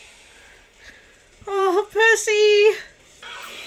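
A high-pitched voice making three short wordless cries about halfway through, after a quiet start.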